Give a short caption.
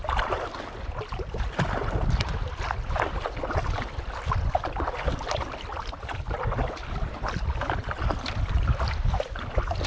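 Water splashing and lapping against a sea kayak's hull as it is paddled across calm sea, with wind buffeting the microphone in a low rumble.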